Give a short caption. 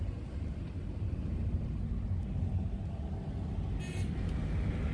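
Steady engine and road rumble inside a moving van's cabin on a highway.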